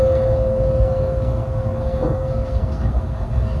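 Singing bowl ringing out with one steady tone that slowly fades; a little over two seconds in there is a faint knock and the ring dies away.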